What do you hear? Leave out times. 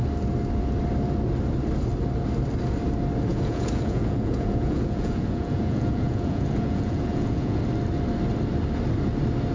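Boeing 787-9 on its takeoff roll, heard from inside the cabin: its Rolls-Royce Trent 1000 engines at takeoff thrust and the wheels rumbling on the runway. It is a loud, steady, deep rumble with one steady tone held over it.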